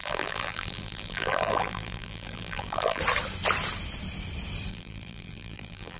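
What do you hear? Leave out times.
Steady high-pitched chorus of night insects, with irregular sloshes and splashes of swamp water and a couple of sharp clicks.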